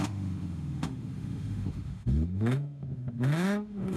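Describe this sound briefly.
The flat-four engine of a Toyota 86-type sports coupe running.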